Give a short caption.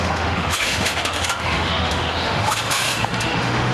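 Metal fire shovel scraping across the brick hearth and shifting burning coals under a pan of oil, with many clinks and crackles of coals and ash, done to bring up the heat under the oil.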